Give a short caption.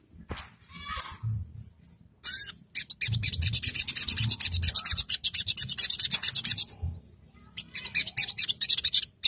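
Brown-throated sunbird (sogok ontong) singing in long runs of very fast, high, rasping chatter.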